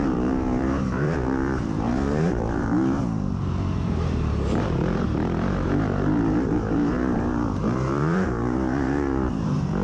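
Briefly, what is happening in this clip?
Racing engine at full effort, its pitch climbing and dropping again and again as the vehicle accelerates, shifts and slows through a lap.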